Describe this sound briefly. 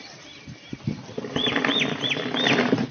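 A flock of domestic pigeons scuffling and flapping on a concrete rooftop, with scattered short flaps and taps.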